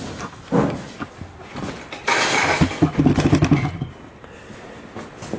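Footsteps and handling knocks as a person moves over a concrete floor, with a louder stretch of shuffling and scraping from about two to three and a half seconds in.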